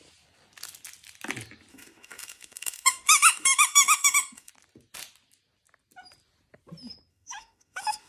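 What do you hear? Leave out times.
A squeaky plush dog toy squeaked by an English bull terrier puppy biting it: a few short squeaks.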